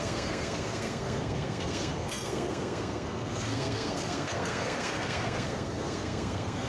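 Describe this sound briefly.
Freight train of flatcars loaded with steel coils rolling past close by: a steady loud rumble of steel wheels on the rails, with brief faint wheel squeals now and then.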